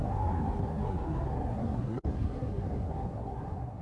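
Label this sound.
rumble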